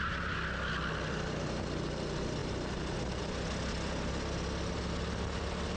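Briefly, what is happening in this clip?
Go-kart engine running at speed, heard from on board the kart, its pitch shifting slowly up and down as it laps.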